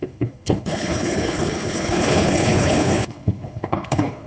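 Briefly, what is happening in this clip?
Hand tool work on rusty metal: locking pliers clamped on seized screws in an old chainsaw's metal housing, giving scattered sharp clicks, knocks and scrapes as they grip and turn.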